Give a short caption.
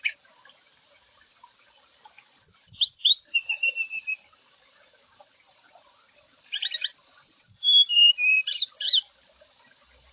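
Brown-chested jungle flycatcher singing in short bursts of rapid high notes and sweeping whistles.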